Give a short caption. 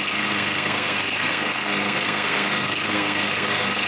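Alpina BL 510 petrol lawnmower running steadily while cutting tall, dry grass.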